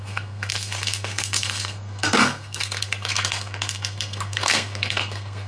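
Sealed plastic wrapper of an ink cartridge crinkled and pulled open by hand: irregular crackling, with louder bursts about two and four and a half seconds in.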